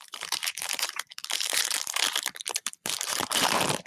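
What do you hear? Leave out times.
A Panini Select 2020 NFL foil card pack being torn open and its wrapper crinkled by hand.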